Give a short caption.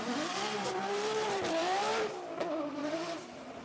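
Nissan Skyline R34 GT-R's twin-turbo RB26 straight-six engine under hard acceleration.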